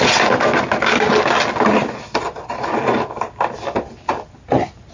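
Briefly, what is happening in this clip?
Packaging of a vinyl figure being handled and opened.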